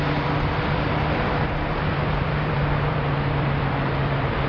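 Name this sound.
motorcycle engine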